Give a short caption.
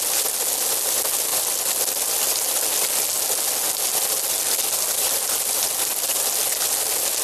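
Steady rain falling: an even hiss scattered with fine drop ticks.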